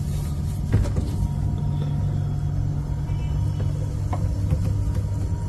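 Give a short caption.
Glass-door minibar fridge being opened and handled: a few short clicks and knocks from the door, over a steady low hum.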